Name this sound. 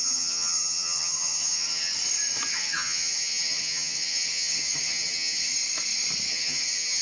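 insects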